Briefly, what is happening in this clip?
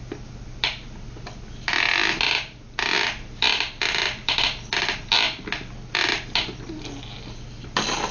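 A baby banging and slapping the plastic toy tray of a baby walker, rattling its toys.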